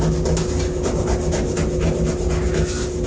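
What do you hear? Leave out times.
Three-blade disposable razor scraped quickly up and down over the embroidery on a cotton chef jacket, shaving off the stitching threads. It makes a faint, rapid scratching.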